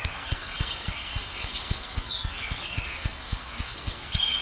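Soft, muffled thumps in a rapid, even rhythm from the little-finger edges of two hands being clapped together in a self-massage. Birds chirp in the background.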